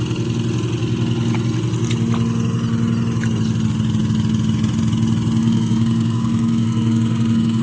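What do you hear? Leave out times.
A small engine running steadily at constant speed, with a steady low hum that does not rise or fall.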